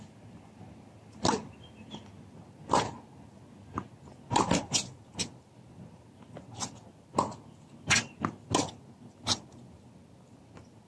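Tennis ball being struck by rackets and bouncing on a hard court: about a dozen sharp pops at uneven intervals, several coming in quick pairs around the middle.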